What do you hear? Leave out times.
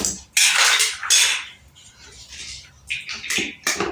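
A string of short, sharp knocks and clatters of hard plastic as a pink plastic toy kitchen set is handled and patted.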